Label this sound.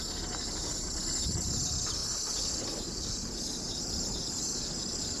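insects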